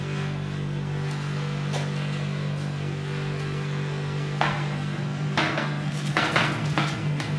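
Steel spatulas chopping and scraping ice cream on a rolled-ice-cream machine's steel cold plate. There are a few scattered taps at first, then quick, irregular metal clacks and scrapes from about halfway through. A steady low hum from the machine's refrigeration unit runs underneath.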